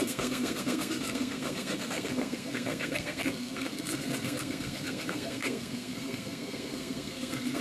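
A small file scraping in short, irregular strokes along the edges of a 3D-printed Colorfabb XT plastic mount, cleaning off stringing, with one sharper click a little past the middle. A 3D printer whirs steadily in the background.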